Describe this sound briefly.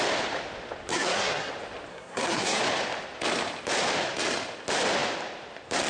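Broekhoff Star Twister 20 mm firework cake firing its shots in quick succession.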